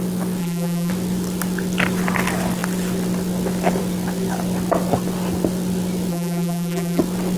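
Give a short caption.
Biting and chewing crunchy toast spread with peanut butter, close on a clip-on microphone: scattered crunches and mouth clicks.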